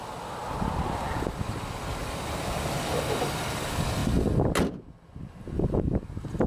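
Chevrolet 5.3 L Vortec V8 running with the hood up, then the hood slammed shut a little past four seconds in with a single bang; after it the engine noise is suddenly muffled.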